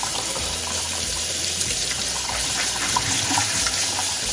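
Kitchen faucet running a steady stream onto soaked pinto beans in a stainless steel mesh colander, the water trickling and splashing through the beans as a hand stirs them around to rinse them.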